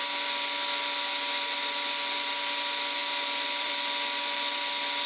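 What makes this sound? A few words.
workshop machine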